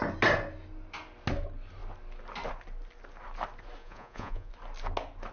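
A freshly weighed six-pound lump of throwing clay being wedged by hand on the work table: irregular thumps and slaps of the clay against the tabletop, the loudest about half a second in.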